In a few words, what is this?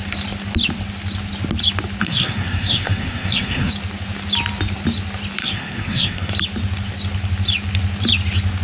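bird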